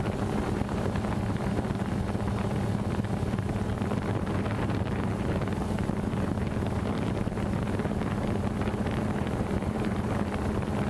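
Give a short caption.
FPV quadcopter's electric motors and propellers running at a steady hum, heard from the onboard camera, with wind rushing over the microphone.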